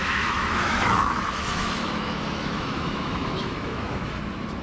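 Kawasaki Versys 650's parallel-twin engine running steadily under way, with road and wind rush on an action camera. A rushing hiss swells about a second in and fades.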